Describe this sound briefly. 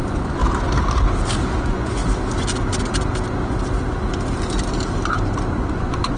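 Drinking straws being handled and unwrapped: faint scattered clicks, taps and paper rustles.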